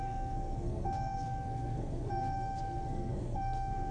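Dodge Charger SRT Hellcat's warning chime sounding over and over, a single-pitched ding of about a second repeating roughly every 1.25 seconds, over a steady low rumble.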